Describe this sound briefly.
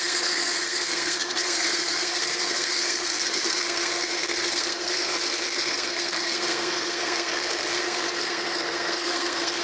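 Metal lathe running steadily while a twist drill cuts through the spinning metal workpiece, enlarging its bore: an even machine hum with one clear steady tone under the hiss of the cut.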